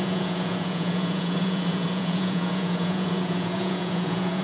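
1966 Cleaver Brooks oil-fired boilers running in their boiler room: a steady mechanical drone with a constant low hum over an even hiss.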